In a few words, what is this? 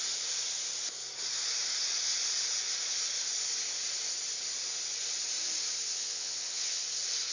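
arc welder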